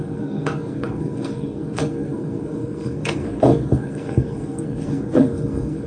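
Irregular clicks and knocks from dough being mixed in a plastic bowl, first with a fork and then by hand, the bowl shifting against the table; the loudest knock comes about three and a half seconds in.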